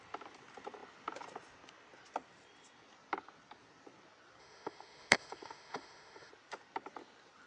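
A stick stirring crumbly cow dung in a plastic bucket: irregular scraping clicks and knocks, the sharpest a little past halfway.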